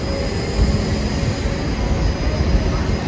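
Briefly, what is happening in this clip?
Steady background rumble of a large exhibition hall, with a few faint steady hum tones.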